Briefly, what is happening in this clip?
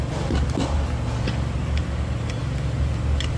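A handful of sharp clicks and knocks from a screwdriver and screws on the hard plastic casing of a back massager being taken apart.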